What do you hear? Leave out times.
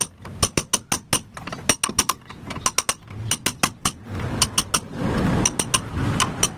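Hand ratchet wrench clicking in short quick runs of sharp clicks, with brief pauses between strokes.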